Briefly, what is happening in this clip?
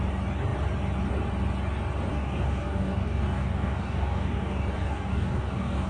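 Steady background drone: an even rumbling noise with a low, unchanging hum, no change or event through the pause.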